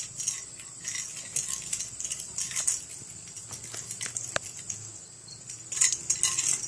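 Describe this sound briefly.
A kitten playing on carpet: scattered scuffles, rustles and light clicks and clinks at irregular moments as it scampers and bats at things, over a steady high-pitched whine.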